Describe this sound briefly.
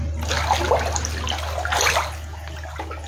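Feet wading through ankle-deep floodwater.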